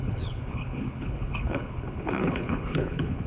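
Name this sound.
plastic toy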